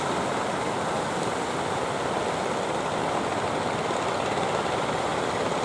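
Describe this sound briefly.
Surf breaking steadily on the beach, a continuous wash of noise.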